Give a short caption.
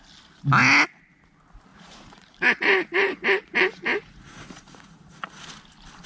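Mallard quacks.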